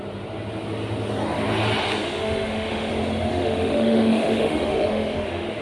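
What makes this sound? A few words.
vehicle engine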